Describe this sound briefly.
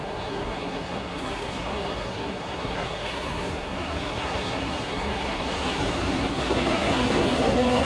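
A JR Freight container train hauled by an EF64 electric locomotive approaching and passing.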